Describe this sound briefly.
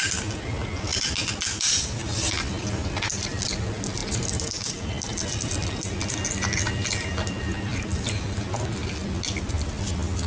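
Mouth sounds of eating cooked shellfish from the shell: irregular wet clicks and smacks as the meat is sucked out and chewed.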